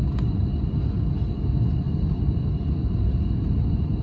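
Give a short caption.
Freight train of container wagons rolling past, heard from inside a standing passenger train's carriage: a steady low rumble with a faint steady hum and a couple of sharp clicks.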